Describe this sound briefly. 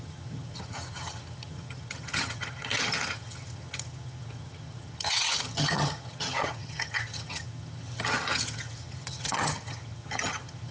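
Metal jewelry chains and pendants clinking and jingling as they are handled in a wooden jewelry box.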